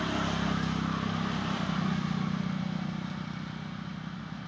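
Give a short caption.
A motor vehicle passing on the road.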